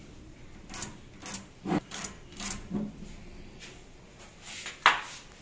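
A pen making short scratching strokes on the wooden edge of a door, marking out the lock position against a metal try square. The strokes come every half-second to second, with one sharp knock about five seconds in.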